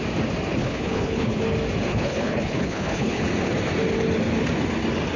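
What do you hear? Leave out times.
Busy urban high-street ambience.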